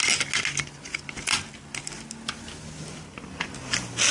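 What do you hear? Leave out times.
Clicks and rubbing of hands handling a Furby's plastic battery cover.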